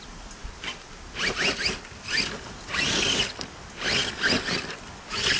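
Axial Capra 4WS RC crawler's brushless motor (Hobbywing Fusion SE 1800KV) whining up in several short throttle bursts through its geared drivetrain, with tyres scrabbling on dirt and rock as the truck tips over onto its side.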